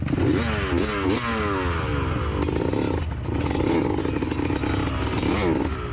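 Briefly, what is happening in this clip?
Dirt-bike engine revved hard and repeatedly, its pitch rising and falling in quick sweeps.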